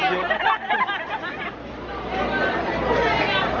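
Chatter: several people talking over one another, with a laugh near the end.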